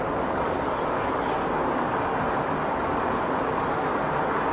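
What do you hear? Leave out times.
A steady rushing background noise that holds at an even level throughout, with no distinct events.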